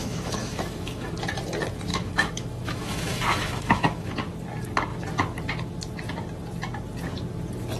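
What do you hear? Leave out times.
Rottweiler puppy gnawing a red deer antler: irregular clicks and scrapes of teeth on the hard antler throughout.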